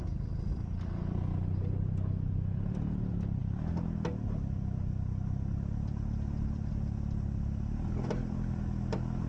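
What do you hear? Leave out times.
Off-road vehicle engine running while driving, its pitch rising and falling with the throttle, with a few sharp knocks and rattles.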